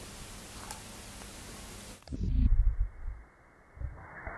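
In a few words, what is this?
handling noise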